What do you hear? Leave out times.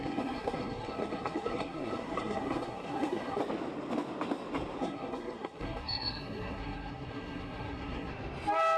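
Diesel train running through a station, its wheels clicking over the rail joints in a quick steady rhythm.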